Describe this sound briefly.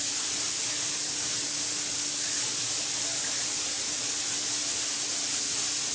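Automatic shoe-outsole spraying machine running, its compressed-air spray guns giving a steady hiss.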